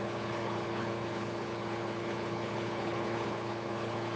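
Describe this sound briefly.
Antique circular sawmill running at a steady speed, its large head saw spinning on a flat-belt drive: a steady mechanical hum with several constant tones.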